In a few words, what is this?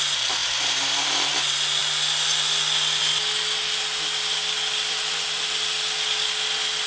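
electric saw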